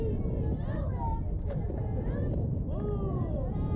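Players and spectators calling and chanting at a distance, several voices overlapping, over a steady wind rumble on the microphone. A single sharp knock about one and a half seconds in.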